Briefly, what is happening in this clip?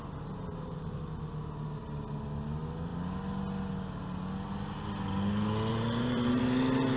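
A Suzuki 4x4's small petrol engine working through a mud-filled trench, revs rising and falling under load.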